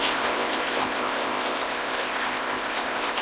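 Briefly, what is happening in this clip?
Steady rain falling, with scattered individual drops.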